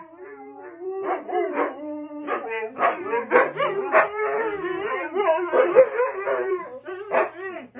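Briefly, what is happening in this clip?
Several Siberian huskies howling together, long wavering howls that rise and fall in pitch.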